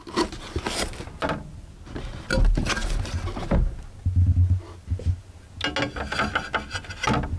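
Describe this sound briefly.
Unboxing handling noise: a cardboard accessory box and the tools in its foam tray being handled, with plastic packaging crinkling and tearing.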